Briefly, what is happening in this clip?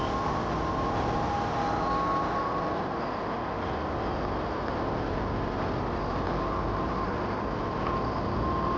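Steady low rumbling noise, with faint thin wavering tones in the higher range.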